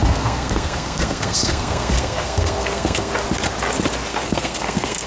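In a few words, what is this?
footsteps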